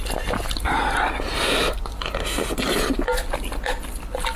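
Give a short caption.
A spoon scraping and clinking against a metal bowl as rice is stirred, several of the clinks leaving a short ringing note, with close chewing and mouth sounds of eating rice in between.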